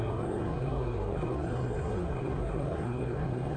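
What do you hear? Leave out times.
Helicopter engine and main rotor running steadily on the ground after start-up, a steady high whine over the dense rotor and engine noise, heard from inside the open-door cockpit.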